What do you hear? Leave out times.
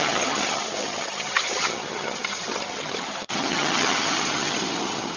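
Sea surf washing onto the beach, a steady rushing wash that swells and eases, with wind buffeting the microphone.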